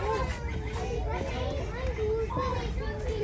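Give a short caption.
Children's voices chattering and calling, several voices overlapping at a moderate, steady level.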